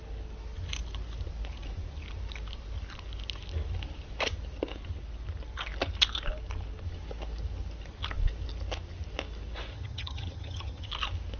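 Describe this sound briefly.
Close-miked chewing and biting of oven-roasted chicken eaten by hand, with scattered sharp crunches.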